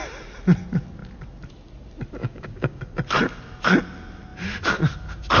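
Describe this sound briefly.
A man laughing: a few short breathy snickers.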